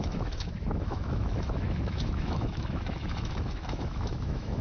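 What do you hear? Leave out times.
Mountain bike descending a dirt trail at speed: a steady low rumble of the tyres over the ground with many small clatters and rattles from the bike, under heavy wind buffeting on the microphone.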